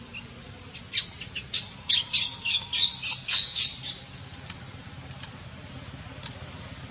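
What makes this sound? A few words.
animal chirps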